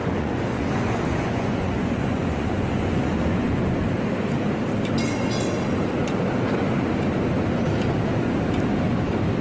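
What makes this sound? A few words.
street ambience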